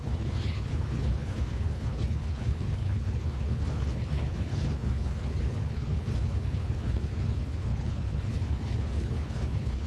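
Steady low rumble of wind noise on the microphone, with no voices.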